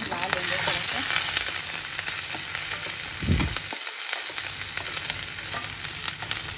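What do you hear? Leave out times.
Chopped onions and cumin seeds sizzling in hot oil in a nonstick kadhai, with a spatula stirring them and scraping and clicking against the pan.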